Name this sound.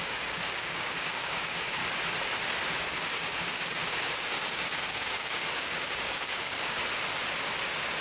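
rain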